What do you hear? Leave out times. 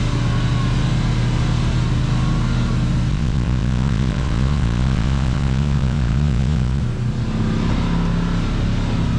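Kawasaki Teryx KRX 1000 side-by-side's parallel-twin engine running at a steady, moderate pace along the trail, its pitch wavering only slightly, with a rough rattle and road-noise haze over it.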